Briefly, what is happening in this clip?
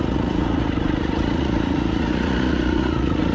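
KTM dirt bike engine running continuously under way, its pitch rising and falling several times with throttle and gear changes.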